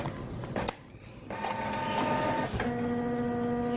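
A sharp click about a second in, then a small electric motor whirring with a steady whine, stepping down to a lower pitch partway through.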